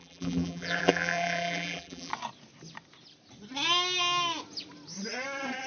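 A lamb bleating three times, each call about a second long, the middle one the loudest and wavering.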